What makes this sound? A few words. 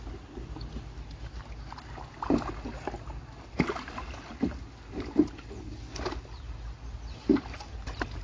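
paddle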